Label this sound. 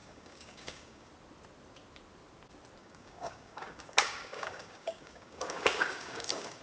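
hand saw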